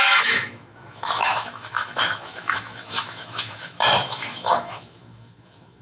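Steel ladle stirring and scraping through bubbling jaggery syrup in a steel pan, with irregular scrapes and clinks of metal on metal. The loudest is a sharp clatter right at the start, with another strong clink about four seconds in.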